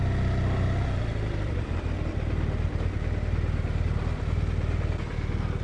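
BMW R1200RT's boxer-twin engine running steadily at low revs as the motorcycle rolls slowly.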